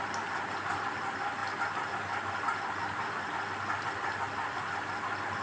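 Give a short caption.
Battered mango pakoras deep-frying in a pan of hot oil: a steady sizzle and bubbling.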